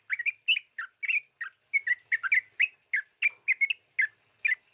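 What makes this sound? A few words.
bulbul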